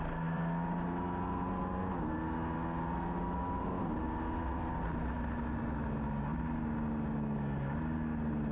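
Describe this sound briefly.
Middleweight superbike engine at racing speed. The revs climb in quick steps with a drop at each upshift.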